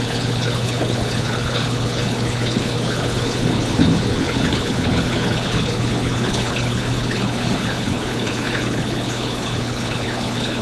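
Steady room background of a low hum with faint trickling water. A sharp click at the start and a soft knock about three and a half seconds in come from snake bags and clear plastic tubs being handled.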